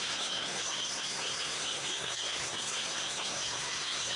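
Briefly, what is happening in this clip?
A steady, faint chorus of insects trilling at a high pitch, with rapid fine pulsing throughout, and a few isolated faint clicks.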